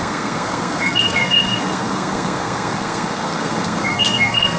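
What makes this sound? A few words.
bird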